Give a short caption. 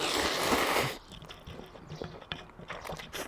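A person slurping instant ramen noodles.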